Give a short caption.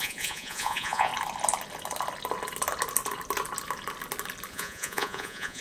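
Hot brewed coffee pouring in a steady stream from a stainless thermal carafe into a ceramic mug.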